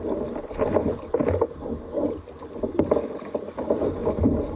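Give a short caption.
Seawater sloshing and splashing against a fishing kayak's hull in a swell, irregular and continuous.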